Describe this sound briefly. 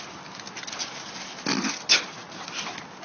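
A Labrador's noises as it dashes about.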